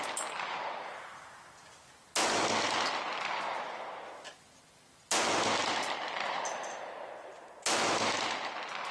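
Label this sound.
gunshot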